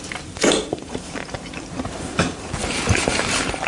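Close-up eating sounds of a man chewing raw deep-sea shrimp, with scattered small mouth clicks and a sharp click about two-thirds of a second in, and a soft hiss of breath near the end.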